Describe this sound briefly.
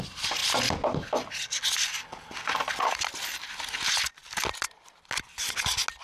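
Handling noise from a helmet-mounted camera pressed against the goal's netting and frame: irregular rubbing and scraping with sharp knocks.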